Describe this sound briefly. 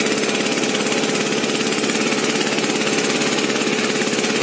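A boat's inboard engine running steadily under way, a constant hum with a knocking throb, over the hiss of the wash churning along the hull.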